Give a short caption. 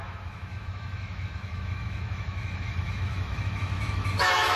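Approaching CN diesel freight locomotives with a low, steady engine rumble, their multi-tone air horn sounding a long blast.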